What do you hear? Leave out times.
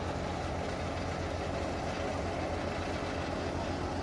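Wheat thresher running steadily while it threshes cut wheat: a loud, continuous mechanical rumble and churn with no let-up.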